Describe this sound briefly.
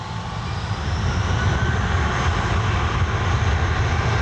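Airbus A319's twin jet engines spooling up to takeoff thrust: a whine rises in pitch over a low rumble.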